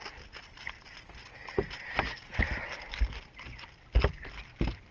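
A freshly landed bream flapping on a boat's carpeted deck: about six irregular thumps starting about two seconds in, the loudest about four seconds in.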